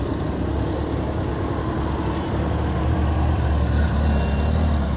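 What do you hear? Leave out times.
Classic NSU cars driving slowly past one after another, their small engines running steadily.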